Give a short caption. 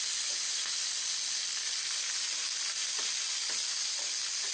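Green chillies and curry leaves sizzling loudly in hot oil in a nonstick pan with fried dals.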